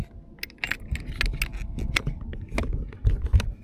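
Plastic cup-holder mounting bracket and its quick-release locking screw being handled and turned, giving a run of small sharp clicks and rattles over a low rumble.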